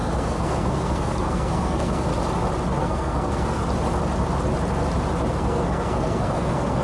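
Steady low rumble with a noisy rush over it, aboard a small ferry under way in the rain: the boat's engine drone mixed with wind and rain noise.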